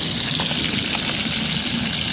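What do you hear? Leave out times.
Fish frying in oil in a pan on a portable butane stove: a steady sizzle.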